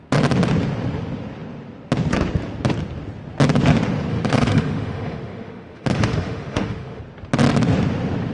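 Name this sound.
fireworks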